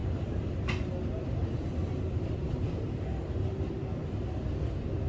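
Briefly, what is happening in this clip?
Kawasaki R188 subway car of the 7 line running between stations, heard from inside the car: a loud, steady rumble of wheels on rail.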